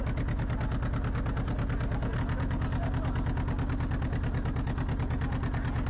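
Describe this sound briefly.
A boat motor running steadily at close range, very loud, with a fast even throb.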